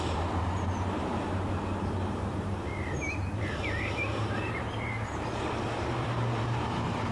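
Songbirds chirping in short scattered calls, most of them around the middle, over a steady low rumble of road traffic.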